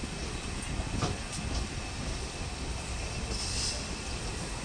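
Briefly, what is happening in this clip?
Steady rumble and faint clatter of a passenger train's coach wheels on the rails, heard from the open doorway as the train runs into a station.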